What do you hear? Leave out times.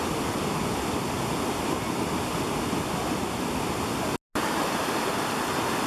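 Muddy floodwater of a swollen mountain stream rushing over boulders and gravel: a loud, steady torrent of water.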